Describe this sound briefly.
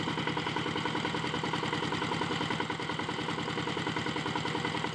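16 hp single-cylinder diesel engine of a two-wheel power tiller running steadily under load, a rapid, even chugging.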